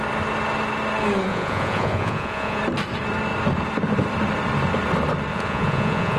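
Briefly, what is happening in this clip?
Front-loading garbage truck's diesel engine slowing as the truck pulls up.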